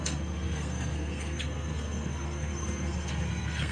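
A steady low hum with a thin high whine over it, and a few soft wet bites and smacks of two people eating watermelon slices.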